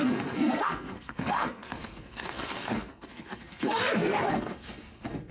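Zipper on a Goruck GR2 backpack being run shut around the front compartment in several long pulls. A single short knock comes about two and a half seconds in.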